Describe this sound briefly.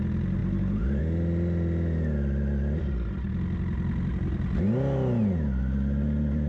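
Sport motorcycle engine running while ridden in traffic. The revs rise and fall sharply a couple of times early on.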